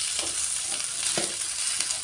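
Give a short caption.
Rice frying in a wok with a steady sizzle, while a metal spatula scrapes and knocks against the pan as the fried rice is stirred and turned.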